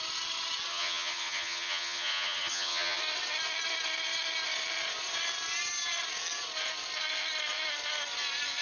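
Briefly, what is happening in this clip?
Corded angle grinder running at full speed with its disc grinding the wooden top of a log chopping block: a steady high whine with scraping.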